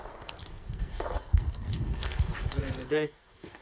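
Hurried footsteps through dry undergrowth, with irregular low thumps and rustling as the ground is crossed on foot. A man's voice says a few words about three seconds in, then the sound drops away.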